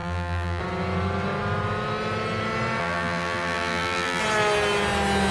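Kyosho Calmato Sport RC model airplane flying overhead, its engine and propeller giving a steady drone. The pitch drifts up slightly, then slides down about two-thirds of the way through as the plane passes and banks away, growing a little louder near the end.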